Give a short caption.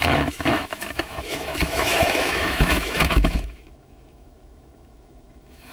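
A polar bear batting and shoving a camera across snow and ice: crunching and scraping of snow and ice against the camera.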